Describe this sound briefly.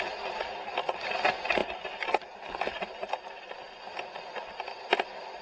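Mountain bike rolling down a dirt track, heard from a helmet-mounted camera: a steady rush of wind and tyre noise with scattered sharp knocks and rattles over the bumps.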